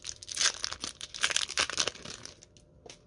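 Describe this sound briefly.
A Topps sticker pack wrapper being torn open and crinkled.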